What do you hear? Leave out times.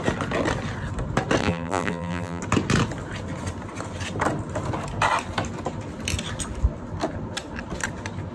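Plastic blister packaging crinkling and the plastic housings of a wireless motion-sensor door chime clicking and knocking as they are handled.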